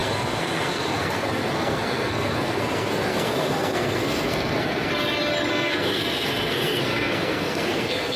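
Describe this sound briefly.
Steady road-traffic noise from surrounding streets, a continuous hum of passing vehicles.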